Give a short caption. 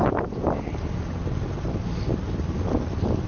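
Black Hawk helicopter running steadily, a low continuous rumble of rotor and engine with wind on the microphone.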